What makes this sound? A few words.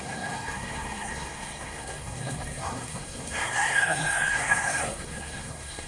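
rooster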